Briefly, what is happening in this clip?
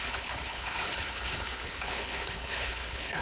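Skinless chicken drumsticks frying in vegetable oil, a steady sizzle as they brown, slowly dying down.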